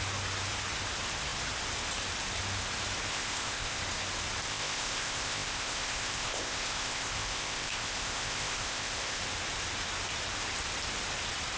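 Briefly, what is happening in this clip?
Steady rain falling on grass, with single drops heard close to the microphone and a low rumble coming and going underneath.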